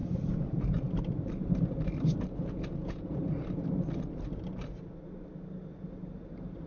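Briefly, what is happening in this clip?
Car driving on a road: steady low rumble of tyres and engine.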